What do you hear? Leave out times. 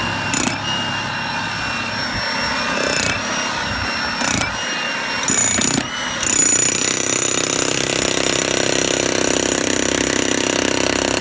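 Hilti TE 1000-AVR electric demolition breaker hammering its chisel into stony ground and rock, with a high whine over the rapid blows. It runs in long stretches broken by a few brief pauses.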